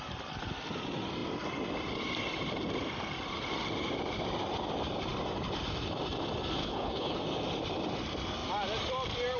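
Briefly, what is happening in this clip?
Electric skateboard rolling on pavement, with heavy wind rush on the camera microphone and a thin steady high whine.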